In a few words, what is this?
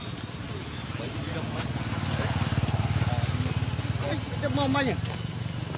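background rumble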